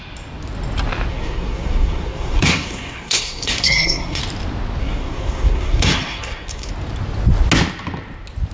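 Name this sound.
baton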